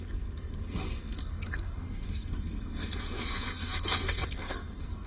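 Scraping and rustling handling noises with scattered light clicks over a steady low hum, the rustling loudest from about three to four and a half seconds in.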